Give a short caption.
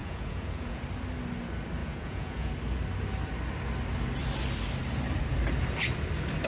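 London double-decker bus engine running as it pulls in and stands at the stop.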